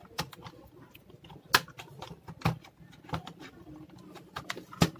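A plastic pry pick working along the edge of an Acer Aspire 4710 laptop's plastic palmrest casing: irregular sharp clicks and snaps as the casing's clips are worked loose, the sharpest a little under two seconds in and two more close together near the end.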